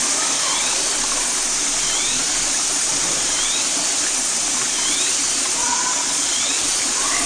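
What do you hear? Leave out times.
Steady hiss of a shallow stream running over rocks.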